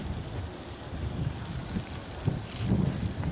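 Wind buffeting the microphone: a low rumble that swells in a couple of gusts.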